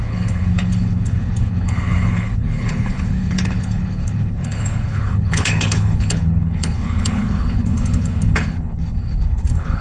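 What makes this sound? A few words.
hand tools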